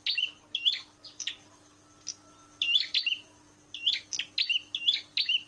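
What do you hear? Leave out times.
Caged prenjak kepala merah songbird giving short, sharp chirps, repeated in quick clusters of two to four, with a faint steady hum beneath.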